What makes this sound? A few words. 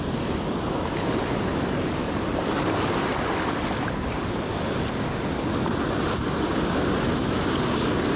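ocean waves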